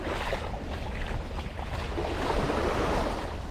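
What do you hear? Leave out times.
Small waves washing up on a sandy beach, mixed with wind buffeting the microphone.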